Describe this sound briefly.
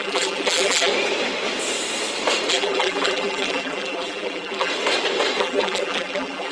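Engineering freight train of Chiki flatcars loaded with long rails, hauled by an EF65 electric locomotive, rolling past. The wheels click over the rail joints, with a few brief high wheel squeals.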